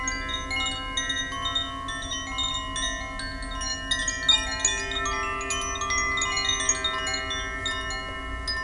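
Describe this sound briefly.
Handheld chimes, among them a wooden tube chime, swayed gently to give a continuous shimmer of overlapping, tinkling bell-like tones. A steady low hum sounds underneath.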